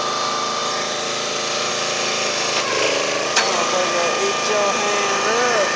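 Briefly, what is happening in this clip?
Small gas engine running steadily on a log splitter as wood is split into wedges.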